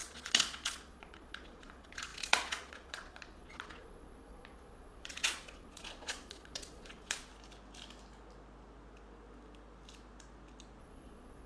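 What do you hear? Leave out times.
A Kinder Joy egg being unwrapped by hand.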